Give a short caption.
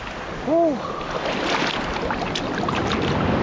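Shallow sea surf washing and water splashing around a person wading in, with scattered sharp splash ticks.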